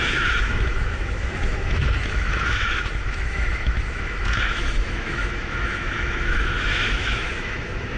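Wind buffeting the microphone with a steady low rumble, and skis hissing and scraping across the snow in four separate passes, each lasting under a second to about a second, as the speedriding skis touch the slope between short hops under the wing.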